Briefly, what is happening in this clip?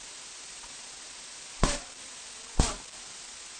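Sharp metallic clicks from a brass Yale rim cylinder lock being worked in the hand: about six, at uneven intervals, a couple of them in quick pairs.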